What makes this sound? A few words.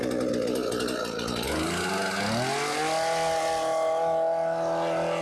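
chainsaw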